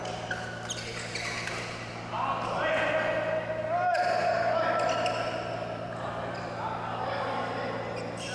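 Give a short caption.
Badminton play in a large echoing hall: sharp racket hits on the shuttlecock among players' voices and calls, over a steady low hum.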